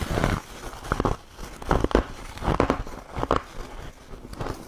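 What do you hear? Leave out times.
Bites into a chunk of squeaky freezer frost and the chewing that follows.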